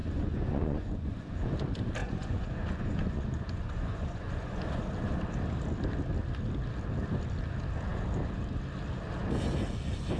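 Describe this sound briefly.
Wind buffeting the microphone of a rider on a moving bicycle, a loud, steady low rumble, with a few short stretches of brighter hiss.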